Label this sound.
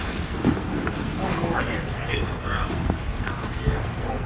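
reversing beeper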